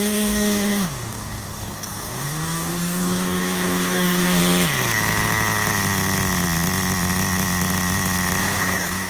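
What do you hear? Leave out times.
Small two-stroke nitro engine of a 20-year-old Kyosho RC truck, revved in repeated throttle bursts. Its pitch climbs and drops back several times, including a few longer runs at high revs.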